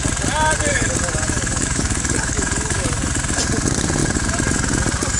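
Trials motorcycle engine idling steadily, a fast even run of low firing pulses with no revving.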